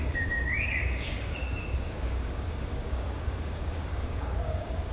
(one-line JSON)
{"title": "Milano, Italia - il cortile sul retro", "date": "2015-05-29 16:21:00", "description": "cortile molto calmo, cinguettii", "latitude": "45.46", "longitude": "9.21", "altitude": "124", "timezone": "Europe/Rome"}